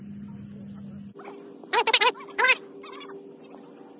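Two bursts of loud, pitched animal calls about two seconds in: a quick run of three, then one or two more. A steady low hum runs under them.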